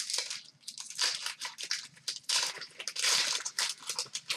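A hockey card pack's wrapper being torn open and crinkled in the hands: a series of irregular crackling rustles.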